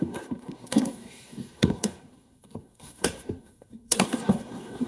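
Pliers working at a steel muffler retaining spring and safety wire on an exhaust pipe: scattered sharp metal clicks and clinks, a few louder ones through the middle, with handling noise between.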